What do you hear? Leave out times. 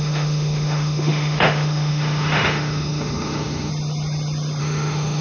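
Steady electrical mains hum in the recording.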